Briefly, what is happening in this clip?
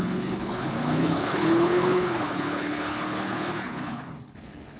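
6.0-litre LS V8 of a 1999 2500 pickup revving.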